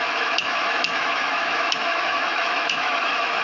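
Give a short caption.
Homemade banana-stem grinding machine, built from a band saw and driven by an electric motor through a V-belt and pulley, running steadily with a dense rattle.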